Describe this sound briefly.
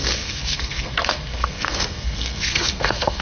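Hands handling a cardboard mini-LP CD sleeve and its paper obi strip and inserts: light rustling, sliding and tapping of card and paper, with scattered sharp clicks.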